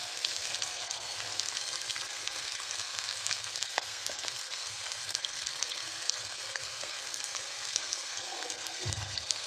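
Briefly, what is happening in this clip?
Chopped red onion sizzling and crackling as it fries in hot mustard oil and refined oil in an aluminium kadai. In the later part a metal spatula scrapes and stirs the onion around the pan.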